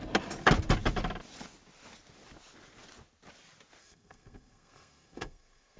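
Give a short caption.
A camper van's rear bench seat is let down into a bed: a sharp click of the catch.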